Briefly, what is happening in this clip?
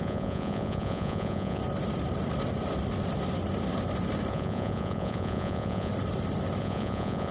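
Steady engine and tyre noise inside a car's cabin as it drives along an open road at an even speed.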